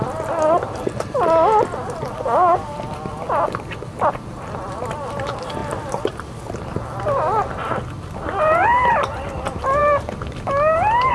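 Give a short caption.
Newborn miniature dachshund puppy squealing.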